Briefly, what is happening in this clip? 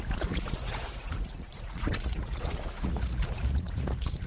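Sea kayak moving through choppy water: heavy wind rumble on the deck-mounted microphone, with irregular splashes of water around the hull.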